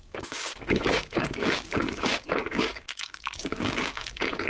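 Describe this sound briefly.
Close-miked crunching and chewing of sauce-coated Korean fried chicken, a dense run of crackly bites with a couple of short pauses.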